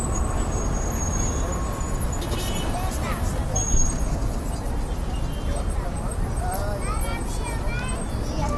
Estadio Hernando Siles - Hernando Siles
por Fernando Hidalgo